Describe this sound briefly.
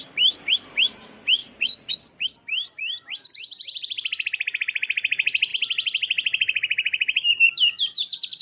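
White-rumped shama (murai batu) singing at length: fast runs of quickly repeated notes.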